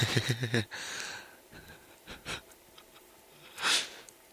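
A man's stifled laugh: a quick run of low chuckles, then a few breathy exhales, the loudest about four seconds in.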